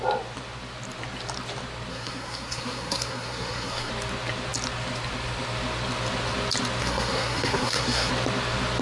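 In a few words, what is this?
dog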